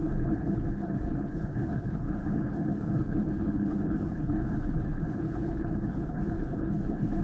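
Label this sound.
car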